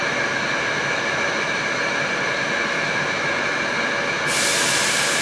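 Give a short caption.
R46 subway car heard from inside the car as it runs: a steady rumble and hum with a few constant tones.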